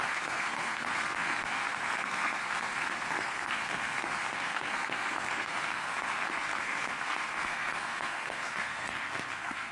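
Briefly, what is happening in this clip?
Audience applauding: a dense, steady clatter of many hands clapping.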